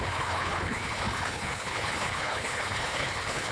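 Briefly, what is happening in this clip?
Passenger train passing close at speed.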